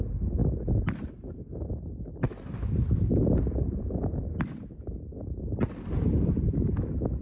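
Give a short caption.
Pyro Diablo 'Croc Bite' 9-shot fireworks cake firing palm shells.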